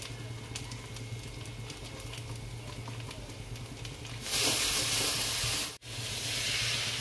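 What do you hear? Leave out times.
Kitchen sounds of food being made: utensils clinking and stirring in a pan, in several short clips joined together, with sudden jumps in loudness between them.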